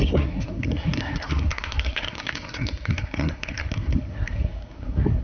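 Tennis point on an outdoor hard court: a run of sharp ball strikes and bounces with quick running footsteps on the court surface.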